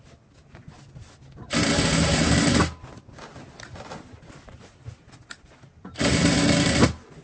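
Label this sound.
sewing machine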